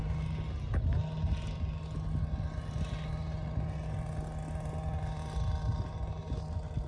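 A distant engine drones steadily at a constant pitch, over a low, irregular rumble of wind on the microphone.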